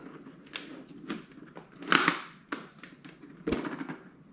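Handling noise from a Schuberth C5 modular motorcycle helmet: a handful of sharp plastic clicks and short scrapes as its chin-bar camera mount and visor are adjusted, the loudest about two seconds in.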